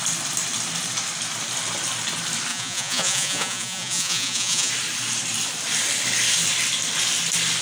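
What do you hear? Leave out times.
Chunks of beef frying in a thick tomato sauce in a metal pot, sizzling steadily as a wooden spoon stirs it, with a few light knocks and scrapes of the spoon against the pot.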